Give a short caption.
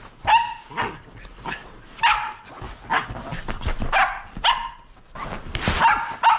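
Shetland sheepdog barking excitedly in play, about twenty short, sharp, loud barks at uneven intervals, some in quick pairs, with rustling between them.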